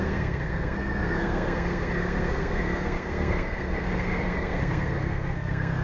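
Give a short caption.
Suzuki Raider 150 Fi's single-cylinder four-stroke engine running as the bike is ridden.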